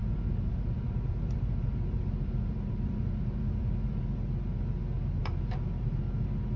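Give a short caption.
Steady low machine hum with a few light clicks and taps, scattered through, of small parts being handled.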